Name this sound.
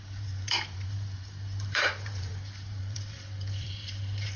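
spoon and pan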